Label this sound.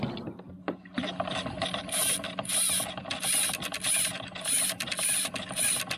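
fishing reel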